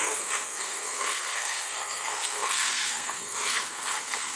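Compressed-air blow gun hissing steadily as it blows metal chips off a milling machine's fixture plate.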